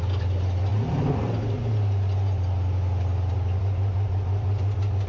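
A trophy truck's engine idling steadily, with one short rev about a second in.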